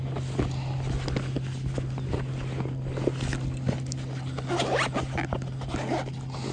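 Hands opening and rummaging through a fabric bag: rustling and crinkling with scattered clicks, over a steady low hum.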